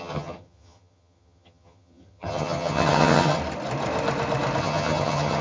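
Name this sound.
sewing machine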